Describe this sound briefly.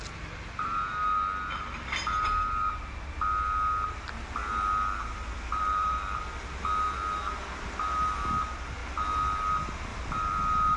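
Reversing alarm on construction machinery.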